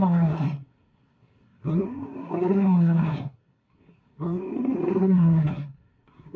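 Adult male lion roaring: three long, deep calls, each falling in pitch, then a shorter grunting call near the end.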